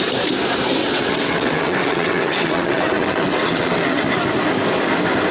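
High-output wok burner roaring like a jet engine under a wok being stir-fried, with a metal ladle clinking and scraping in the wok now and then.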